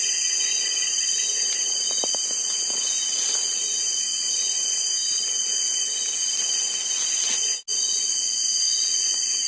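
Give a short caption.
Steady night chorus of crickets and other insects.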